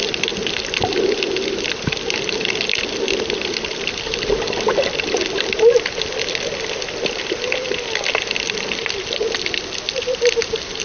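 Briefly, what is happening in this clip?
Underwater sound through a submerged camera: a steady wash of moving water, dense with crackling clicks and a few louder pops.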